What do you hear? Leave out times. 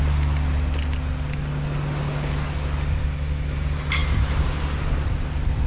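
Low, steady engine drone with an unchanging pitch.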